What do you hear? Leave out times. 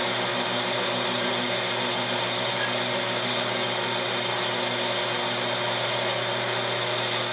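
Band saw running steadily, its blade cutting through small pieces of wood. The hiss of the cut grows louder several times over the motor hum.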